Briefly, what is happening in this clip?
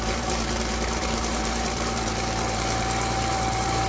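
Haybuster IG10 hay grinder's turbocharged diesel engine idling steadily.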